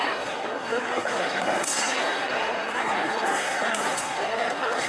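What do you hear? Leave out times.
Voices of a crowd in a large hall, with scattered short metallic clinks typical of fencing blades touching.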